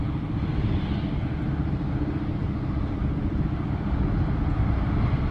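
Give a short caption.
Claas Jaguar 950 forage harvester and the tractor alongside it running under load as the harvester picks up grass and blows it into the trailer: a steady, deep machinery drone that swells slightly a couple of times.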